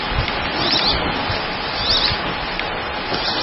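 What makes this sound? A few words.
bird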